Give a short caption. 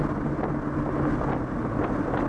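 Street-ported, single-turbo 13B rotary engine of a Mazda RX-7 FD heard from inside the cabin, running at light load as the car drives on. It is a steady drone with scattered sharp ticks, growing gradually quieter.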